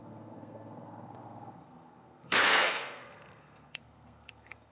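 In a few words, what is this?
shotgun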